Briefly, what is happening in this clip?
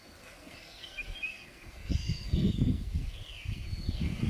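Wild birds calling and singing.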